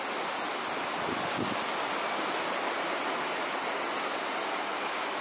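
Steady hiss of wind and sea surf, with a short low buffet of wind on the microphone about one and a half seconds in.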